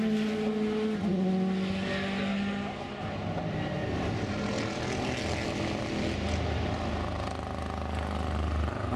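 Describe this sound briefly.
SRT Viper race cars' V10 engines at racing speed on track. The pitch climbs hard through the gears and drops at each upshift, over several passes.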